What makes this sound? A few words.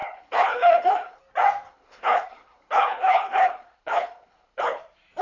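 dog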